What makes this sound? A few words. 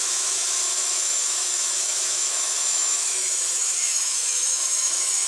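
table saw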